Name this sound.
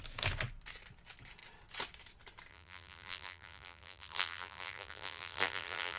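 card pack wrapper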